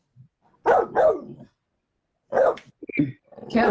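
A dog barking: two short barks close together about a second in, and a weaker one a little after the middle. Laughter follows near the end.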